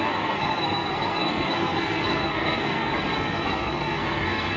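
Boeing 767's two jet engines running at taxi thrust as the airliner rolls along the taxiway: a steady rush of engine noise with a thin, high, unchanging whine.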